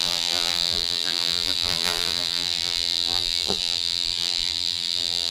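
Dry leaf litter rustling and crackling as a sun bear roots through it for insects, with one sharper snap a little past the middle. A steady high-pitched hiss of rainforest insects runs underneath.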